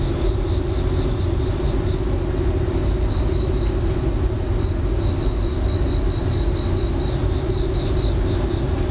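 Crickets chirping in a steady run of about four pulses a second, over a low, steady background rumble.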